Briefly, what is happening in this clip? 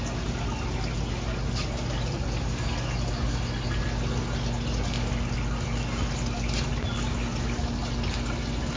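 Water trickling and dripping down inside a vertical Tower Garden's column into its reservoir, over a steady low hum.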